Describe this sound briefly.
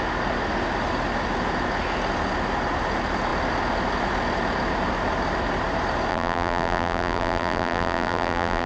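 Class 67 diesel-electric locomotive's two-stroke V12 engine running steadily at low power as the locomotive approaches slowly, a constant hum with a few held tones.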